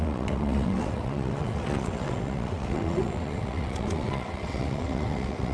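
Hong Kong double-decker tram running along its tracks, heard from inside the upper deck: a steady rumble of steel wheels on rail, with a low hum that fades about a second in and scattered rattling clicks.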